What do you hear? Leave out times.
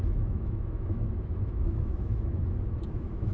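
Car driving at highway speed.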